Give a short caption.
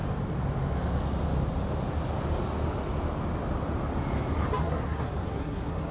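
Street traffic: motorbikes and cars passing along a city road, a steady low engine and tyre noise.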